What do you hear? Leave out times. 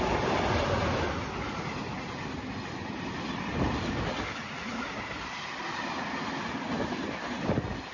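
Freight train running through a station at speed: a rising rush as it nears.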